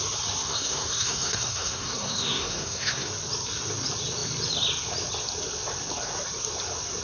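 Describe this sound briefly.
Catfish fry feeding at the water surface on sprinkled maggot flour: small splashes and pops from the shoal.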